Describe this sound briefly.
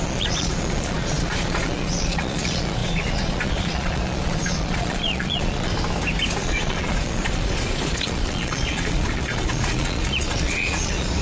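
Birds chirping faintly in the background: many short, high chirps scattered throughout, over a low steady hum.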